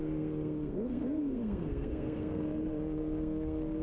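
Kawasaki Ninja ZX-4RR's 399 cc inline-four engine through an Austin Racing muffler, running at a steady cruise. About half a second in its note swoops down, up and back down, then settles at a slightly different steady pitch.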